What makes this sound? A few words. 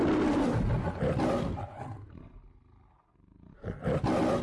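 lion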